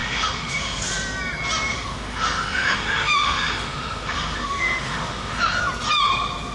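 A flock of gulls calling over and over, many overlapping harsh cries with short falling pitch, the loudest about three and six seconds in.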